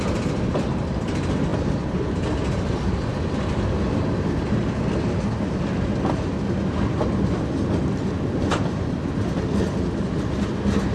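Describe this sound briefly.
Freight cars rolling past on the rails.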